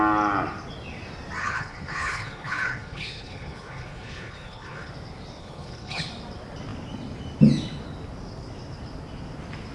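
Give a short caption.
Outdoor rural ambience.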